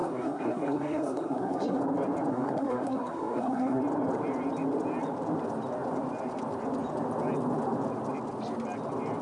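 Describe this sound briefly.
Horse-drawn sickle-bar mower running behind a team of Belgian mules, its knife and gearing clattering.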